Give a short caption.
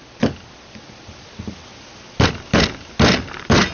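Sharp knocks on a soft pine block as a CCI shotgun primer is seated into a Federal shotshell hull's primer pocket without a press.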